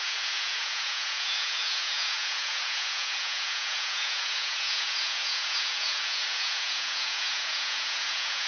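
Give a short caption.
Fountain jet spraying up and splashing back into a pond basin: a steady rush of falling water. Small birds chirp now and then over it, in short bursts.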